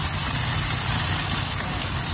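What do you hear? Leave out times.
Chicken thighs sizzling in Korean BBQ sauce: a steady hiss over a constant low rumble.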